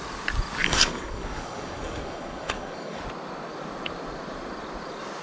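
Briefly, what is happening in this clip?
Crickets chirping in a steady, even rhythm over a soft, constant hiss, with a few sharp clicks scattered through.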